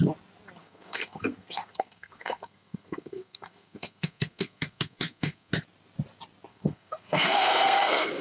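Mouth clicks and wet smacks of a man chewing a dry mouthful of ground cinnamon, then a loud rough burst of breath about seven seconds in, lasting about a second.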